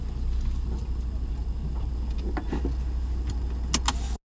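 Car interior noise picked up by a dashcam: a steady low engine and road rumble with a few faint clicks, cutting off abruptly near the end.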